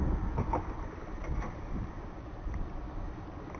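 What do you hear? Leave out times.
Steady low rumble with a few short splashes and knocks as a smallmouth bass is held and moved in the water at the boat's side.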